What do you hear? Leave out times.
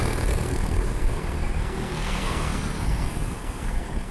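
Wind buffeting the microphone of a bicycle-mounted action camera, with tyre rumble from a mountain bike rolling on a paved road. It is a steady rushing noise with a few louder swells.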